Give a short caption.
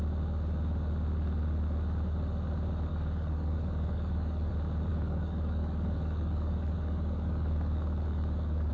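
Piston engine and propeller of a Bushby Mustang II light aircraft running steadily in flight, heard from inside the cockpit as a loud, deep, unbroken hum.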